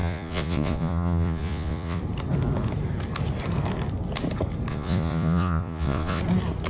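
VacuVin pineapple slicer being twisted down through a pineapple's flesh, giving faint, irregular small clicks and crunches as it cuts.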